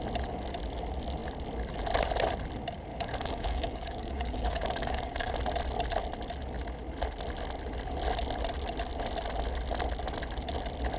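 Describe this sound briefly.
Road bicycle climbing at walking-pace speed, heard through a bike-mounted camera: a steady low wind rumble on the microphone and tyre noise on asphalt, with a few sharp clicks and rattles from the bike.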